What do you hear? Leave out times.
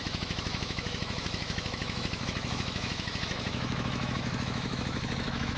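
Single-cylinder horizontal diesel engine driving a mobile circular sawmill, running steadily under load as the blade rips a long waru log lengthways into planks.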